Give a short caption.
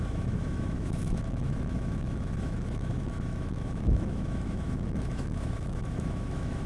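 Outboard motor idling steadily.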